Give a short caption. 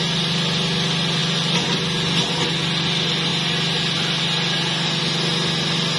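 Sheet-metal press brake running with a steady mechanical hum while plate is bent.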